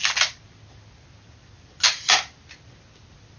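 Two pairs of sharp mechanical clicks from a Nikkormat FTN 35 mm film camera, the pairs about two seconds apart and the clicks in each pair a fraction of a second apart. They are its shutter, set to a slow speed, and its film-advance lever being worked by hand.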